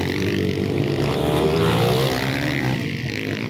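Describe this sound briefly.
Two motocross bikes' engines revving hard as they ride past close by, the pitch rising and falling with the throttle.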